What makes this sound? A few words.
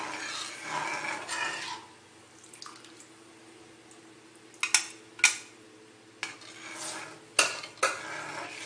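spatula stirring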